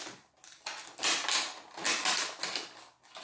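Clear plastic blister packaging being handled and flexed, giving an irregular run of sharp crackles and clicks.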